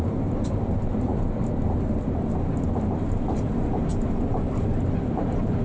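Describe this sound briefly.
Cabin noise of a Hino RK-chassis coach under way: steady, loud engine and road rumble.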